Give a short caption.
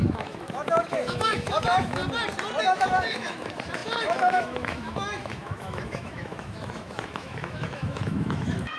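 Voices shouting and calling out at a children's footrace, with the running footsteps of the runners.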